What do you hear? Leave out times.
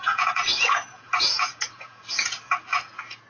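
Bottlenose dolphin calf vocalizing underwater: an irregular jumble of short clicks and brief whistle fragments, some gliding in pitch. These varied, babbling-like sounds come from a calf that has not yet settled on its own signature whistle.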